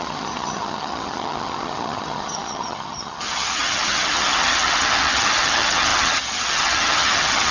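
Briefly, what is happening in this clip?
Loud, steady rush of fountain water spraying and falling into its basin.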